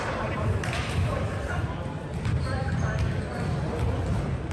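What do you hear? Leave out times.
Indistinct voices of volleyball players talking in a large, echoing gym, with scattered sharp knocks of balls bouncing on the hardwood court.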